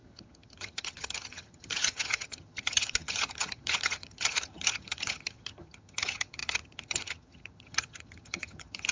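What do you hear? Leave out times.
Square-1 puzzle's plastic layers being turned and sliced rapidly during a speedsolve: bursts of fast clacking clicks with short pauses between them.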